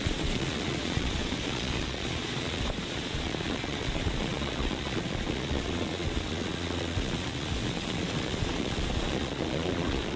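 Several cone firework fountains burning together with a steady, loud rushing hiss.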